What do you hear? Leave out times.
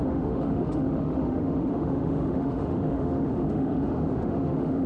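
Cabin noise aboard an Airbus A320neo: a loud, steady rush of engine and airflow noise with a low drone from the CFM LEAP-1A engines.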